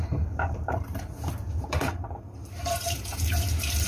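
A few light knocks and a sharp click, then about two and a half seconds in tap water starts running and splashing steadily into a nonstick frying pan in a stainless steel sink.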